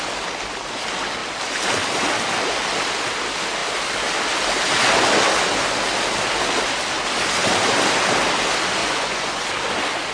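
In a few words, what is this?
surf noise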